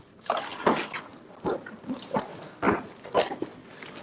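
Paper and cardboard rustling in about six short, irregular bursts as cards and a cardboard box are handled.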